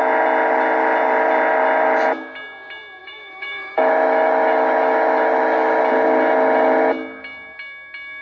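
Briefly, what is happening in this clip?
A double-stack freight train runs past a grade crossing with a low rumble while the crossing bell rings.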